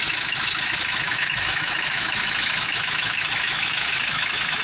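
Mitsubishi 4D56 four-cylinder diesel engine idling steadily.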